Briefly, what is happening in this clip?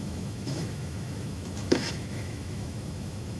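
A plastic 3x3 Rubik's Cube being turned by hand: faint clicking and clacking of its layers as they turn.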